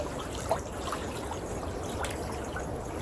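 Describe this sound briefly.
Small waves lapping faintly at a lake's shore: a soft, steady wash with a few light ticks.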